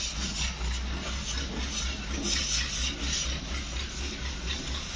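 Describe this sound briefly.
Gas torch flame running with a steady low rumble and hiss while it is played into a Tata BS6 silencer's canister to burn it clean.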